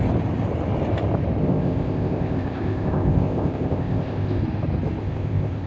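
Motorcycle riding along a road: a steady rumble of engine and road noise, with wind on the microphone.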